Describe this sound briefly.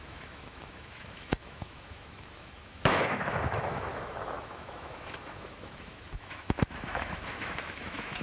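Gunshots on an old film soundtrack: several sharp shots scattered through.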